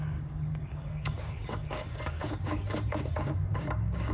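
A quick, irregular run of small clicks and scrapes, several a second, starting about a second in: a new spin-on oil filter being turned onto its mount by hand. A steady low hum runs underneath.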